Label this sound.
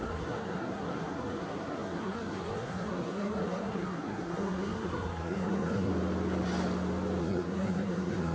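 skid steer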